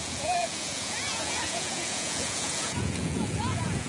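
Small waves breaking and washing up a sandy beach, a steady hiss of surf. About three seconds in, a low rumble of wind on the microphone grows louder.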